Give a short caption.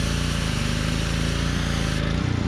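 Honda gasoline engine of a Simpson pressure washer running at high throttle, its speed rising and falling unevenly: surging at full throttle, which the owner puts down to a probably clogged carburettor main jet.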